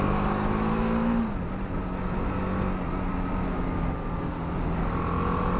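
BMW G 310 R's single-cylinder engine on its stock exhaust, heard from the rider's seat under way. The revs climb for about two seconds, then drop suddenly at what sounds like a gear change, and it runs on steadily, with wind rush on the microphone.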